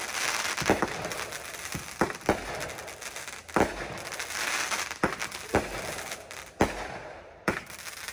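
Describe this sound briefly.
Fireworks going off shot after shot.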